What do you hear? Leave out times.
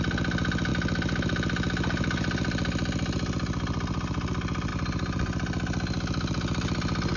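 Small engine running steadily at a constant speed, with a fast, even beat.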